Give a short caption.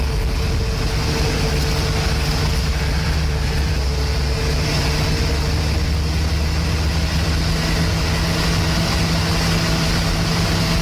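A car's engine running steadily under load, heard from inside the cabin while driving over a rutted dirt track.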